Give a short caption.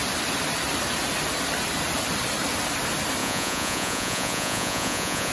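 Small mountain waterfall and stream cascading over rocks.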